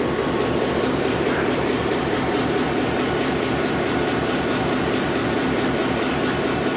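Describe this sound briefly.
Diesel locomotive running, a loud steady rumble and hum with a few held tones.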